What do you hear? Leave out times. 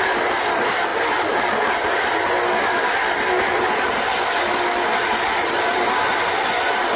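Electric stand mixer running steadily, its flat beater churning thick cookie dough in a stainless steel bowl.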